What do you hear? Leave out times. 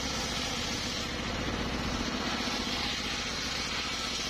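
Engine-driven sawmill circular saw running steadily and ripping lengthwise through a teak log, the engine's drone under the rasp of the blade in the wood.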